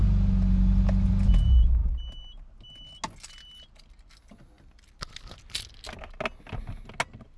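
Car engine idling, then switched off about one and a half seconds in. Four short, high beeps of a dashboard warning chime follow, then keys jangle and click at the ignition.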